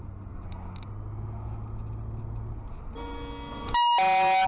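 Car horn honking at a vehicle cutting in ahead: a quieter honk just before three seconds in, then a loud blast of under a second, over steady engine and road rumble heard from inside the car.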